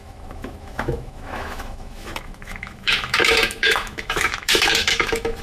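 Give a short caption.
Kitchenware being handled.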